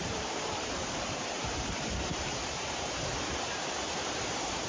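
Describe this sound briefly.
Steady rushing noise of falling water, with a few soft low thumps along the way.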